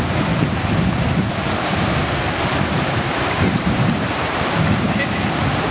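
Whitewater rapids rushing steadily, with wind buffeting the microphone in irregular low gusts.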